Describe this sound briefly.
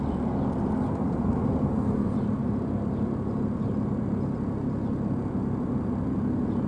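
Street traffic under a steady low engine hum.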